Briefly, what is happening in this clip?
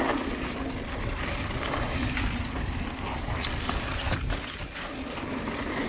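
Mountain bike riding fast down a dirt singletrack, heard through the rider's action camera: wind buffeting the microphone over a low rumble and rattle of tyres and bike on the rough trail.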